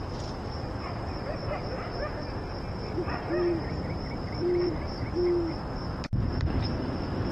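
Great horned owl hooting, four low hoots a little past the middle, over a steady high insect trill and faint higher chirping notes. A sharp click followed by a couple of low thumps near the end.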